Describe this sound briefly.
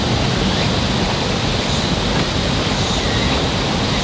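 Steady, even rushing outdoor ambience.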